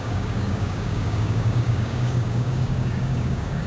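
A steady low mechanical hum over a background of noise.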